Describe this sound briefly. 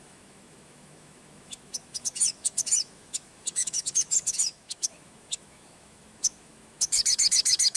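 Olive-backed sunbird singing.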